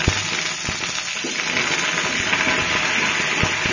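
Curry leaves sizzling and spattering as they hit hot oil in a frying pan, a tadka of mustard seeds, cumin, garlic and onion: a loud, steady sizzle with a few sharp pops of spitting oil.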